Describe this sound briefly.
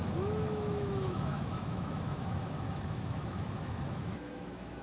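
Manila LRT train noise.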